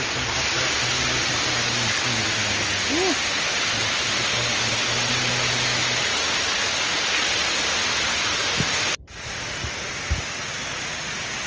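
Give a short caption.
Steady rushing hiss of noise, like rain or running water.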